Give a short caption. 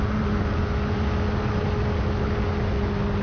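Motorcycle engine running under way, with heavy wind noise.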